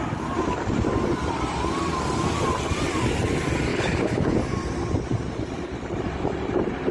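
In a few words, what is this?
truck engine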